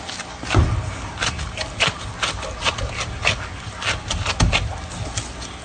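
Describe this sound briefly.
Gloved hands handling raw steaks on a wooden cutting board: a run of short glove rustles and clicks.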